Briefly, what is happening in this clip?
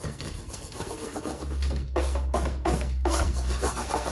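Peel-and-stick door decal being smoothed onto a door with a plastic smoothing tool and hands, heard as scratchy rubbing and scraping in many short strokes.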